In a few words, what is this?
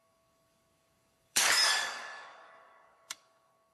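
pistol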